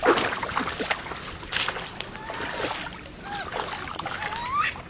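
Water splashing and sloshing, with a few separate splashes in the first two seconds. Later come some faint short rising calls.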